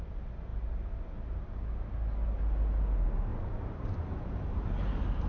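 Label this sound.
road traffic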